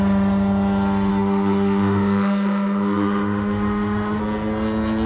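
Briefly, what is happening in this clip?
Single-engine 50–60cc-class model biplane (Hangar9 Pitts S-2B) running steadily in flight overhead.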